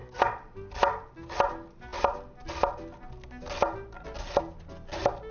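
Chef's knife dicing a red onion on a wooden cutting board: the blade cuts through the onion and strikes the board at a steady pace, about two knocks a second.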